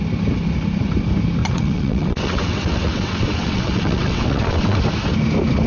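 A steady motor hum under a rushing background noise, with two quick clicks about one and a half seconds in and a momentary cut-out a little later.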